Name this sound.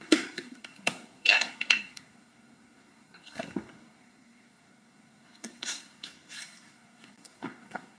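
knife chopping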